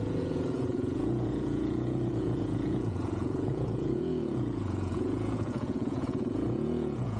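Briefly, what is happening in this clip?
Dual-sport motorcycle engine running under changing throttle, its revs rising and falling several times.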